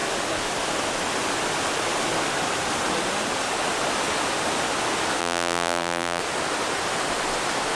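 Stream rushing over rocks through small rapids: a steady, even rush of water.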